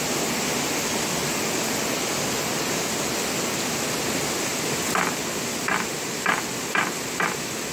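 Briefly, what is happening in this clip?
Steady rush of running water.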